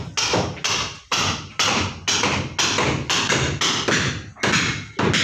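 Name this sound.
hammer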